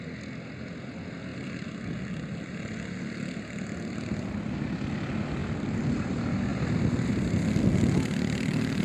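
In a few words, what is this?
go-kart engine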